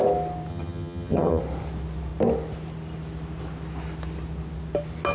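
Wooden blocks set down on a wooden workbench: three sharp knocks about a second apart, the first with a brief ring, then a double knock near the end as the gearbox housing is set onto the blocks.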